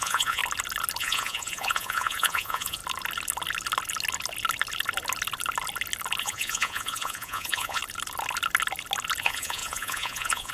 Shut-in Cascade, Belgrade, Missouri, USA - Shut-in Cascade
Recording of a small cascade in a shut-in tributary of the Black River
Missouri, United States of America